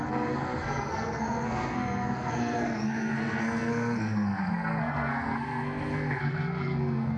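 Drift cars sliding through a corner: engines running hard with tyres squealing and skidding on the tarmac. The engine note dips and climbs again about four to five seconds in.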